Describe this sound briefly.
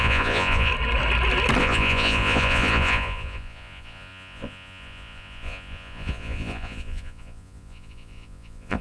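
Small electric motor of a radio-controlled model car whining in repeated bursts of throttle as it drives over twigs and forest litter.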